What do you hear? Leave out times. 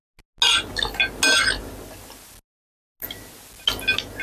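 Metal spoon and fork clinking and scraping against a ceramic plate several times, with close-miked chewing of noodles in between.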